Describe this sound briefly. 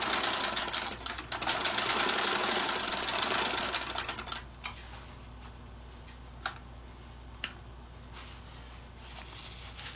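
Singer 66 sewing machine, driven by its electric motor, stitching a seam in a leaf bag's fabric.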